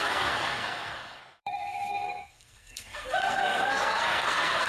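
Sitcom studio-audience laughter fading out, then a telephone rings once, a short steady ring, before audience laughter rises again.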